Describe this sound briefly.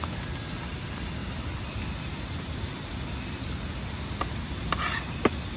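Steady rain noise throughout, with a metal spoon clinking and scraping against metal camping bowls and pots a few times.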